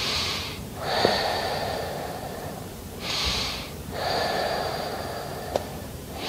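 A woman breathing slowly and deeply while holding a yoga forward fold, faint: short inhales of under a second alternate with long exhales of about two seconds, three breaths in and two out.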